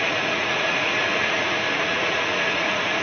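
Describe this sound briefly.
Steady rushing noise of a running turbine power unit, with a constant high whine on top that holds one pitch throughout.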